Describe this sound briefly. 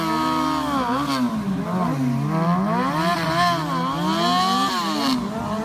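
Two sport motorcycle engines revving up and down over and over.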